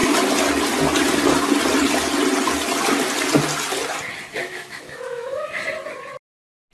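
Toilet flushing, water rushing loudly for about five seconds with a single sharp tap about three seconds in, then fading as a cat gives a long meow that wavers up and down before the sound cuts off.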